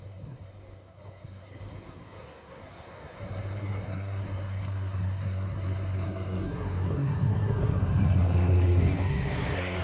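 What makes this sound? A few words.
bus engine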